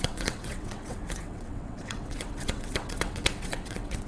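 A deck of tarot cards being shuffled by hand, a quick, irregular run of papery clicks and flicks.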